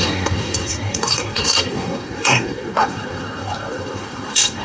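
A few scattered clinks and taps of a china plate against a glass mixing bowl, the loudest about two and a half, three and four and a half seconds in.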